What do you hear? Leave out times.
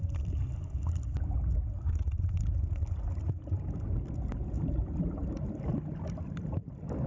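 Muffled underwater rumble and rushing water picked up by a camera held submerged among a netted school of tuna and mahi-mahi.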